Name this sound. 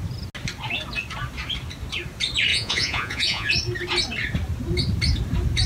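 bird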